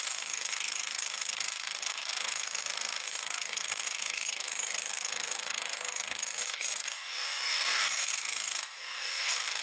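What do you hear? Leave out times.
Bosch GSH 11 VC electric demolition hammer chiselling plaster off a brick wall.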